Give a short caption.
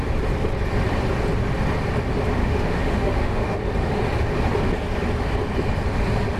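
The 12079 Jan Shatabdi Express passenger train running along the track: a steady, loud rumble of wheels on rail that does not let up.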